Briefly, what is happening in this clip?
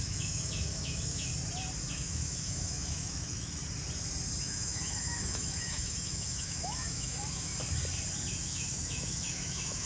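Insects droning steadily, with runs of fast, evenly pulsed chirping that come and go, a few short faint bird chirps, and a low rumble underneath.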